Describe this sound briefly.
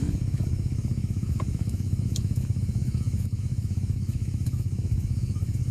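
A small engine running steadily at an even, low pitch.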